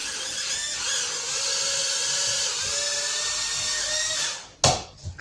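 Small four-propeller toy quadcopter (FX 32 mini drone) flying, its motors and propellers giving a high whine whose pitch wavers slightly. The whine cuts off just before four and a half seconds in, followed by a sharp knock and a few light taps.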